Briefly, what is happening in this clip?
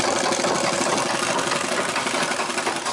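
Flat-bed leather sewing machine with a roller presser foot running.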